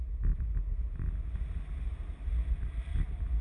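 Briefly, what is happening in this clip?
Wind rumbling over a GoPro's microphone during a downhill ski run, with the hiss of skis sliding over packed groomed snow.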